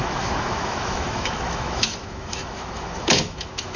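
Steady background rumble, with a light click about two seconds in and a sharper knock near the end as the aluminium bars of a horse trailer's drop-down window are handled.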